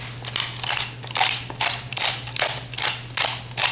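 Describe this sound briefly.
Pepper mill being twisted to grind pepper.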